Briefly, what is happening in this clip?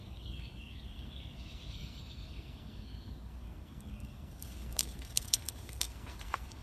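Small songbirds chirping and calling over a steady low outdoor rumble.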